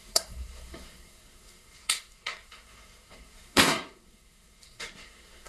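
Several scattered clicks and knocks of hand tools and bike parts being handled at a workbench, the loudest a sharp knock about three and a half seconds in.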